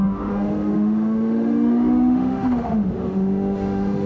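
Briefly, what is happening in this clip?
Lotus Elise's engine heard from inside the car during hard track driving. Its note rises as it accelerates and falls as it lifts off or changes gear, several times over, with wind and road noise underneath.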